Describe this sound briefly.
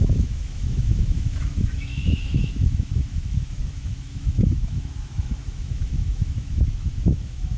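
Outdoor lakeside ambience: an uneven low rumble.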